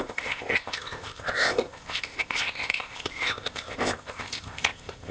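Close-miked mouth sounds of eating beef bone marrow: about three short sucking slurps as the marrow is drawn off a thin pick, among many small clicks of lips and mouth.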